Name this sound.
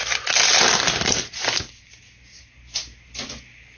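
card pack wrapper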